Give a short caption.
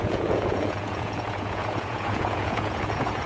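Bus engine running and road noise heard inside a moving bus: a steady low hum under an even rushing noise.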